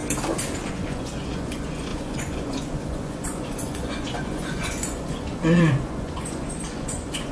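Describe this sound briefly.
Forks clicking and scraping against plates as two people eat, in scattered sharp ticks, over a low steady hum.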